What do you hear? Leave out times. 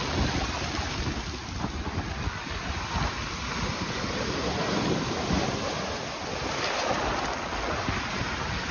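Storm surf on the sea breaking and washing up over a pebble beach, with gusting wind buffeting the microphone.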